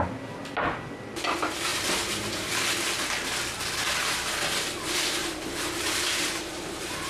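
Plastic bag rustling and crinkling as onions are pulled out of it by hand, preceded by a few light clicks and one sharp tap about half a second in.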